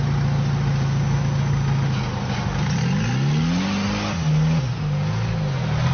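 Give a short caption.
Off-road Jeep engine crawling over rocks: it runs at steady low revs.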